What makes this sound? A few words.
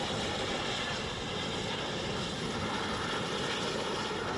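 fire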